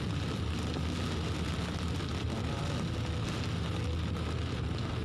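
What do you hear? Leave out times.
Rain falling on a car's roof and windshield, heard from inside the moving car, over a steady low rumble of engine and road noise.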